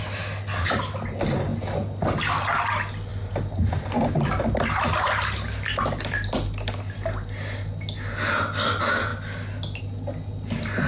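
Water sloshing in a bathtub of ice water as a person lowers himself down into it, in a few separate swishes with small drips and knocks.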